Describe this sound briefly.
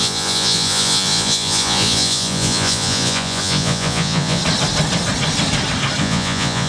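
A steam-hauled train of passenger coaches behind a GWR 57xx pannier tank rolls past and draws away, its wheels clicking over the rail joints.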